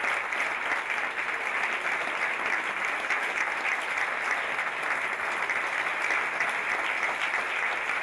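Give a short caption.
Theatre audience applauding.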